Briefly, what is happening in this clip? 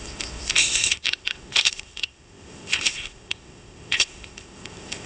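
Handling noise from a camera pushed through brush: sharp clicks and short scrapes as twigs and leaves rub against the camera and microphone.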